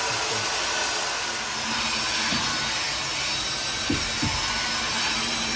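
A steady machine-like whirring hiss runs throughout, with a few light wooden knocks as short redwood boards are pressed into place by hand.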